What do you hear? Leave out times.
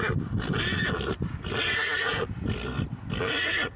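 A horse whinnying.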